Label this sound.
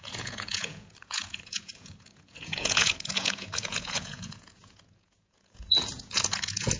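ring box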